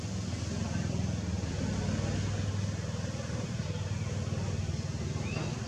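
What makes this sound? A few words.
vehicle engine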